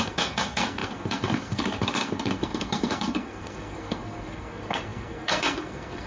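Kitchenware clattering: a rapid run of sharp taps and knocks for about three seconds, then three separate knocks near the end, as the baked cake is worked out of its tin.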